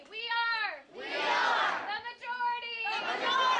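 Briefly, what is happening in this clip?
A crowd of children and adults clapping and cheering.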